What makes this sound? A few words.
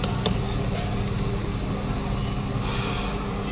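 tweezers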